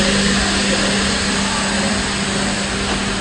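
Automatic cable coiler running with its winding arms turning slowly at a low speed setting: a steady machine hum with a constant low tone under an even whirring noise.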